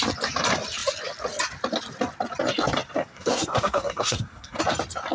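Irregular scraping and knocking: a roped bull's hooves scuffling on a tiled floor as it struggles against the ropes.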